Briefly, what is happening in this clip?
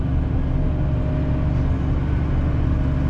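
Massey Ferguson tractor engine running steadily while pulling a wheeled harrow, heard from inside the cab; the engine note shifts slightly a couple of times.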